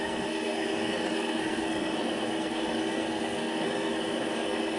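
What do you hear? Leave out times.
Mini lathe running at high speed in reverse, a 3-48 tap spinning in its chuck as it hobs teeth into a 3D-printer extruder roller. A steady motor whine with several tones, holding even throughout.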